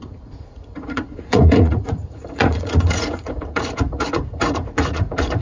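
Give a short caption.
Socket wrench ratcheting and metal parts clicking as the 10 mm nuts of a new door check are done up inside a truck door.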